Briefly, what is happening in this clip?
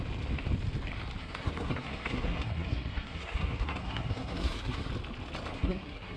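Mountain bike rolling over a rough dirt trail: a steady rumble of tyres on the ground, with scattered knocks and rattles from the bike, and wind on the microphone.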